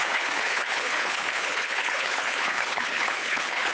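A crowd applauding, steady and sustained.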